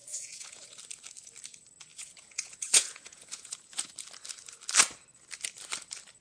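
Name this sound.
card pack wrapper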